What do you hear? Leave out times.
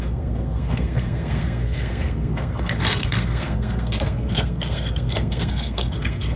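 Close-miked chewing of a crunchy ground-beef taco, a run of small crisp crunches.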